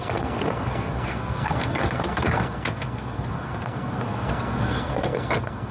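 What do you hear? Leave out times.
Scattered clicks, knocks and light clatter of the seat base and the rubber-covered floor panels under a Land Rover Defender's front seat being handled and lifted out, over a steady low hum.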